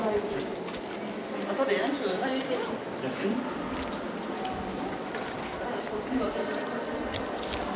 Église des Jacobins, Place des Jacobins, Toulouse, France - Fiddle player & inside église des Jacobins
I first walked past a man playing the fiddle in the street, then entered the hall of the church. This was recorded on the European Heritage day, so entrance to all museums was free.
Recorded with zoom H1, hi-pass filter used in Audacity to reduce wind noise.